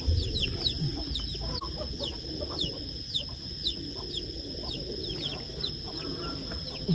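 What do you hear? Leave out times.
Baby chicks cheeping: a constant stream of short, high, falling peeps.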